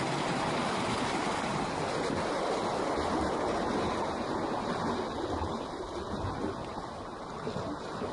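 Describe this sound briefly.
Sea waves surging and breaking against rocks.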